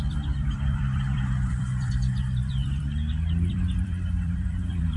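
Diesel locomotive engine running with a steady low drone, its pitch rising about three seconds in and falling back shortly before the end as the throttle changes.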